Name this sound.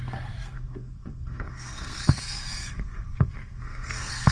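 water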